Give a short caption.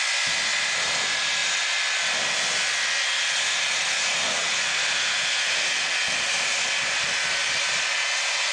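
Jet engines of two jet trucks running at high power with afterburners flaming: a loud, steady jet roar with a high whine, and deep low surges that come and go again and again.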